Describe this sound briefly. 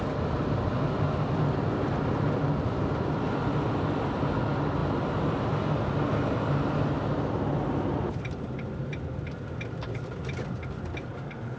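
Motorhome cabin noise while driving.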